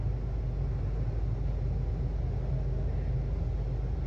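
Steady low engine rumble at a ferry berth, a constant drone with no distinct events.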